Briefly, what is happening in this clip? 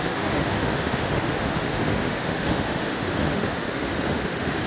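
Rush of wind and the whine of a small electric RC plane's 3800 kv motor spinning a 5x5 propeller, picked up by the onboard camera's tiny microphone, loud and steady.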